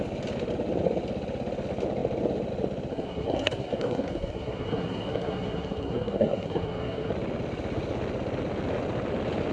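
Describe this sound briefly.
KTM 450 XC-W single-cylinder four-stroke dirt bike engine running while riding a rough dirt trail, with rattling from the bike over the bumps.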